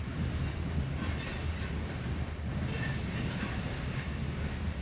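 Norfolk Southern mixed freight train cars rolling past: a steady rumble of wheels on rail, with brief high wheel squeals several times.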